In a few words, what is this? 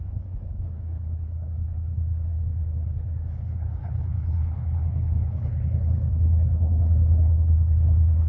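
rumble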